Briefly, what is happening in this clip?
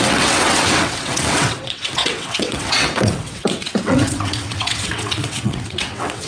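Dalmatian puppies moving about their pen: scattered small clicks and knocks of paws on the floor and toys.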